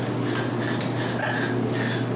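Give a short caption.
Hyacinth macaws cracking and crunching cuttlebone with their beaks.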